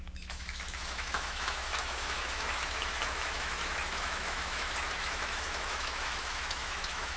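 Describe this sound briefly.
Audience applauding.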